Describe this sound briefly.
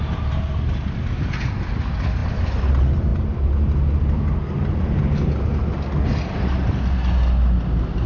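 Road traffic on a highway bridge.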